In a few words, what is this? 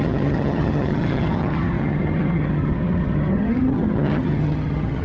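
snowmobile engine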